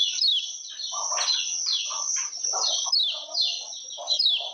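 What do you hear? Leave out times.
Female kecial kuning (yellow white-eye) giving rapid, repeated high 'ciak ciak' chirps, with lower, rougher notes underneath.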